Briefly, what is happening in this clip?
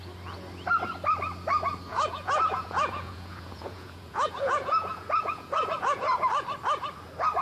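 Dog barking and yipping in quick bursts of short, high calls, about five bursts with pauses between them.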